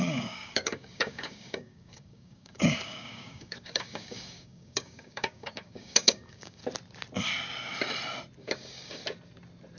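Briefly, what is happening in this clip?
Steel mower blade and its mounting hardware being handled onto a spindle of a Kubota 60-inch mower deck: scattered metal clinks and taps.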